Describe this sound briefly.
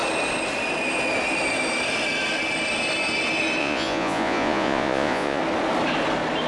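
New York City subway train (C line) in a station: a steady loud rumble and rattle.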